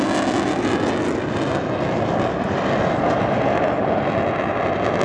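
A military fighter jet's engine making a loud, steady roar as the jet flies aerobatic manoeuvres.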